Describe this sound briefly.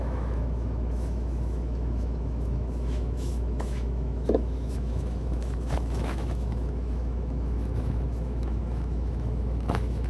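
Steady low hum with a handful of short, light knocks and scrapes of a spatula against a glass mixing bowl of cake batter.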